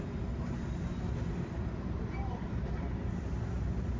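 Steady low rumble of a passenger train rolling along the track, heard from inside the coach.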